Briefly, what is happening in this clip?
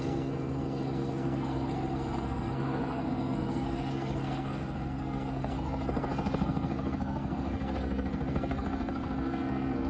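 Small two-bladed helicopter hovering low.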